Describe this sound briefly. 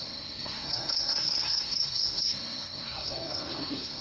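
Insects droning steadily.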